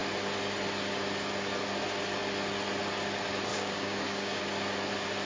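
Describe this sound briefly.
Steady low electrical hum over a faint even hiss.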